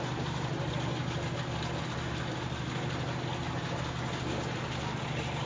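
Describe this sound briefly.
A ship's engine idling nearby: a steady low drone with an even, pulsing beat underneath.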